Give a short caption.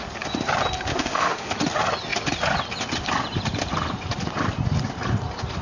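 A horse cantering on grass.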